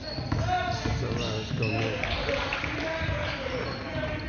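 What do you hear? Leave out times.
Basketball game on a hardwood court: a basketball bouncing, several short high squeaks, and voices of players and onlookers calling out in a large gym.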